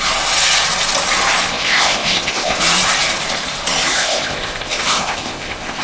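Metal spatula stirring thick goat-meat curry in a steel wok on a gas stove: steady wet scraping and stirring against the pan.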